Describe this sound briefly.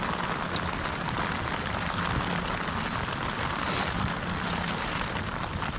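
Steady rain falling on the tent fabric, heard from inside the tent: an even hiss with scattered tapping drops.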